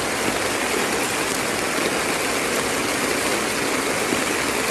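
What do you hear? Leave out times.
Heavy rain pouring and floodwater rushing along a street curb: a steady, unbroken wash of noise.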